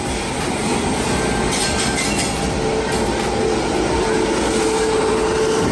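A train rolling along a station platform: a rumble that grows louder, joined about two and a half seconds in by a steady squeal that peaks near the end.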